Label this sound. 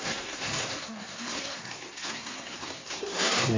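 wrapping paper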